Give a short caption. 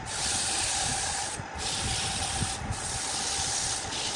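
Sandpaper held by hand against a wooden workpiece spinning on a wood lathe, giving a continuous hissing rasp over the lathe's steady running tone.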